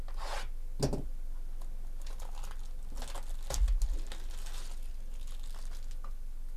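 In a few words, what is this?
shrink wrap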